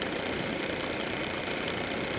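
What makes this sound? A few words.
motorcycle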